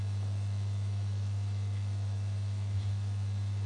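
Steady low electrical mains hum from the sound system, a constant drone with a fainter overtone above it.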